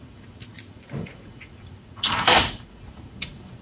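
Small metallic clicks and ticks of a Phillips screwdriver working the top-cap screws out of a scooter's CVK carburetor, with one brief louder rustling noise about two and a half seconds in.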